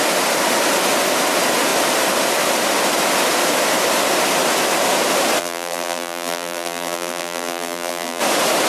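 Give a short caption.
River rapids rushing over rock ledges: a steady, loud rush of whitewater.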